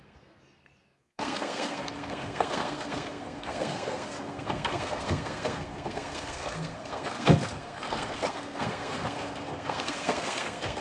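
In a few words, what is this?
canoe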